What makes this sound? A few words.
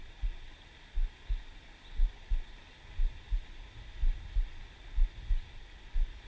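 thumps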